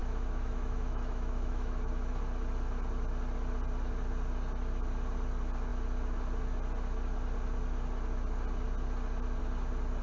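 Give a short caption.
Tractor-trailer's diesel engine idling steadily, heard from inside the cab, with a deep hum.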